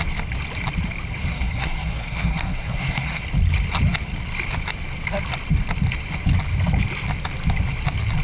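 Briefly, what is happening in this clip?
Racing canoe out on the water: an uneven low rumble that swells and eases irregularly, with faint scattered clicks.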